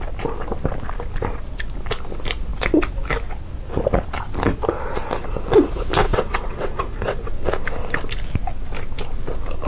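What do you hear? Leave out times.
Close-miked chewing of rice and curry eaten by hand, with frequent short wet mouth clicks and occasional crunches.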